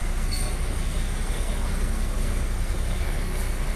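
Ashok Leyland 12M FE bus engine running steadily at idle, with a deep, even low hum, heard from inside the driver's cab.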